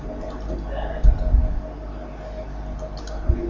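Computer keyboard keys clicking as text is typed, a scatter of short clicks with a low thump about a second in, over a faint steady hum.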